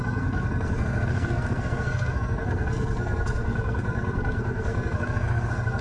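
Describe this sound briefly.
Dual-sport motorcycle engine running steadily while riding a dirt trail, its rapid firing pulses continuous with small shifts in revs.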